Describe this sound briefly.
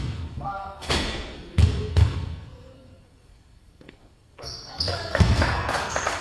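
Basketball bouncing on a gym floor.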